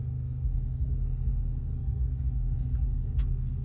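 A motor vehicle's engine idling: a steady low rumble, with one brief click about three and a half seconds in.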